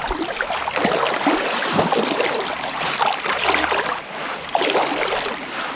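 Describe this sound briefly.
Water sloshing and lapping, with many small, irregular splashes close by.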